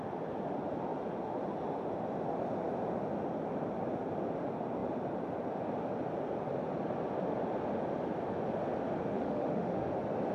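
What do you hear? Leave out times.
Sea surf washing on a rocky, shingle shore: a steady, even rush with no separate wave breaks standing out.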